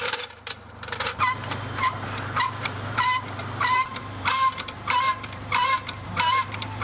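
Nordberg hydraulic trolley jack being pumped by its handle, about eleven even strokes a little under two a second, each a click followed by a short squeak, starting about a second in. A steady low hum runs underneath.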